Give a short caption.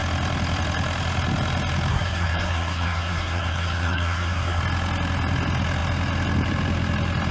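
1990 John Deere 2355's 3.9 L four-cylinder diesel engine running steadily at idle.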